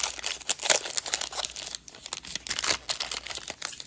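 Foil wrapper of a Panini Prizm basketball card pack being torn open and crinkled by hand, in irregular bursts of crackling, loudest in the first second and again near three seconds in, then fading.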